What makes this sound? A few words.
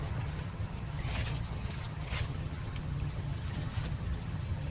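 insect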